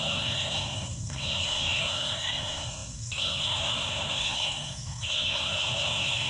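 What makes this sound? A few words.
toy dinosaur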